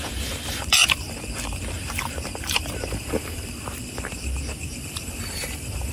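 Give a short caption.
Spoons and forks clicking and scraping on plates as two people eat, with a few sharp clicks and chewing.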